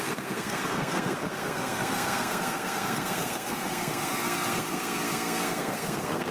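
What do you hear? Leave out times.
Mercury 115 outboard motor running at speed, its engine note shifting in pitch several times, over the rush of the boat's wake and wind on the microphone.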